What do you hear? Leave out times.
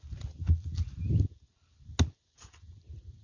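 Hatchet chopping into a fibrous, charred stump.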